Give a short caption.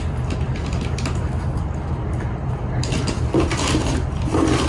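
Light rustling and small knocks as a cardboard box is unpacked and paper picture books are handled, over a steady low hum.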